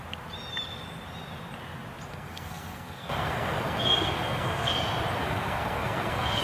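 Outdoor field ambience: a steady low hiss with a few short, high bird chirps. The hiss gets louder about three seconds in.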